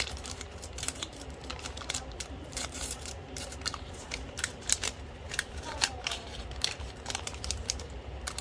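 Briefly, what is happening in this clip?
Panini Marvel Versus trading-card flow-pack wrapper being torn open and crinkled by hand: a dense, irregular run of crackles and sharp clicks.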